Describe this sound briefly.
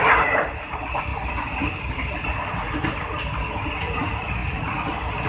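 Train running along the track, heard from the rear car: a steady rumble and rattle of wheels on rail, with a few brief louder clatters.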